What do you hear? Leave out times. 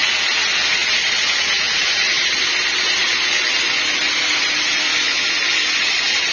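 Sawmill saw running steadily through a large teak log, an even, unchanging hiss of blade cutting wood.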